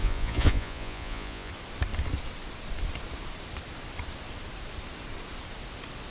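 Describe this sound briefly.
Scattered small clicks and soft knocks.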